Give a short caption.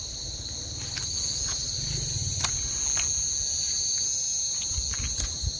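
A steady chorus of night insects trilling at two high pitches, over a low rumble and a few faint clicks.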